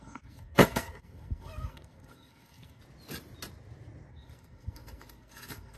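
Several scattered knocks and clicks, the loudest a sharp knock just under a second in, with a short scraping burst near the end.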